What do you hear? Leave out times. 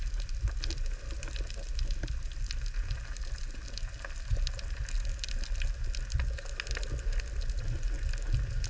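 Underwater reef sound: a constant dense crackle of fine clicks, the crackle of snapping shrimp, over a steady low rumble of water against the camera housing.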